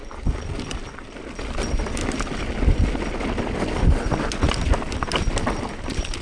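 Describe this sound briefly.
Mountain bike rolling fast down a dry, rocky dirt trail: tyres on dirt and stones with a continual irregular clatter of knocks and rattles from the bike and its handlebar bags.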